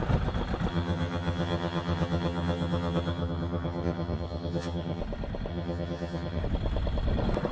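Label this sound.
boat engine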